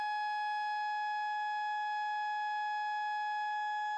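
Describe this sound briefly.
Federal Signal Model A electromechanical siren sounding a steady alert blast.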